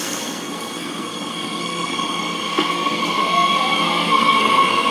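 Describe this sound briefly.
Electric multiple unit, a DB Talent 2 (class 442), pulling away and passing close by. Its traction motors and inverters make a saw-like electric whine that slowly rises in pitch as the train gathers speed, while the running noise grows steadily louder.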